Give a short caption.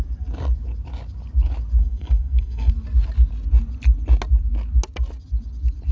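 Close-up chewing and biting of crunchy raw apple-snail salad (koi hoi cherry) and fresh vegetables.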